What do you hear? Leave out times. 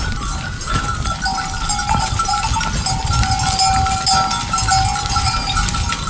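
A grazing sheep flock with its bells ringing steadily and an occasional bleat, over a low rumble.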